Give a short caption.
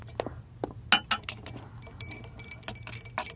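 Tea glasses and saucers clinking as they are set down on a table, with footsteps.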